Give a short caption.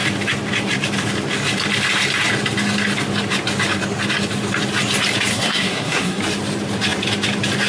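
A rag scrubbing the trays of a tackle box, working rust stains off with degreaser. It makes a continuous rapid scratching and rubbing that swells and eases as the strokes change, over a steady low hum.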